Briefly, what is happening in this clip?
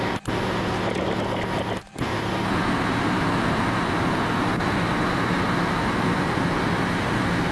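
Weiler Matador SV metal lathe running and rough-turning a metal bar, a dense steady machining noise broken by several abrupt jumps as the footage is fast-forwarded.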